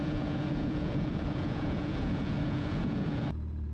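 Snowmobile running at steady speed over snow, its engine tone held steady under a heavy rush of wind and track noise. About three and a half seconds in, the sound cuts abruptly to a quieter, lower engine hum.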